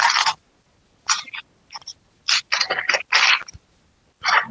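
Choppy, broken-up audio of a voice over a video call: short irregular snatches of sound cut off by dead silence between them, as the connection or microphone drops in and out.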